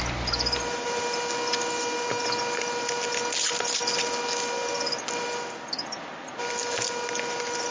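Foil tape being peeled and crumpled off a glass jar: scattered crackles and rustles, with a louder crinkling burst about three and a half seconds in, over a steady electrical hum.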